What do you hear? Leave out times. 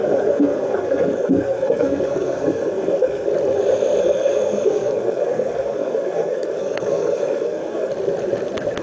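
Scuba diver breathing through a regulator underwater.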